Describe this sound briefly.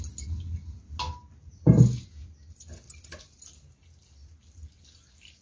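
Coconut milk pouring and dripping through a plastic sieve into a steel pot.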